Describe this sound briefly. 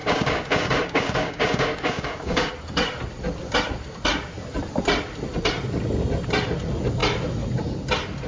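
Vale of Rheidol narrow-gauge 2-6-2 tank steam locomotive No. 1213 working along the line.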